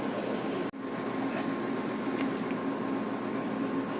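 Steady machinery hum and rush of a ship's deck, unchanging throughout, with a brief dropout about a second in.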